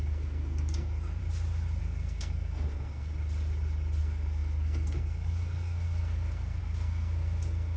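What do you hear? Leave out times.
Kent 28 motorboat's engine running at low revs, a steady low hum, with a few faint knocks over it.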